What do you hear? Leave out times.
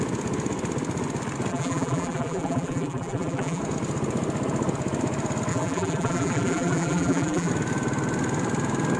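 Small motorcycle engine running steadily under the riders, heard from on board.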